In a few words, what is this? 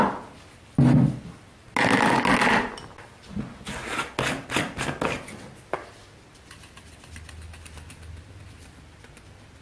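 plastic container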